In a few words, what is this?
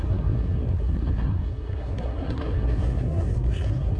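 boat engine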